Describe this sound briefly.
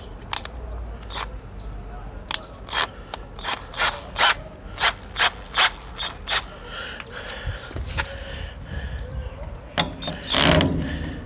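Keyless chuck of a cordless drill being twisted by hand to change the drill bit: a run of sharp separate clicks.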